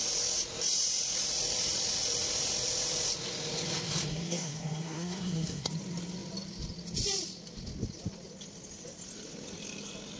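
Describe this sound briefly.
Steel leaf-spring leaves clicking and clinking in quick succession as they are handled and stacked.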